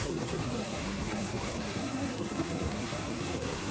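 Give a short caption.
A moving passenger train heard from an open carriage window.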